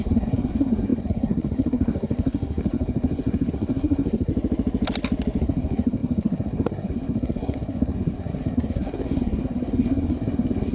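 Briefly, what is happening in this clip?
1989 Honda XR600's single-cylinder four-stroke engine running steadily while the bike is ridden along a dirt trail, heard from on board.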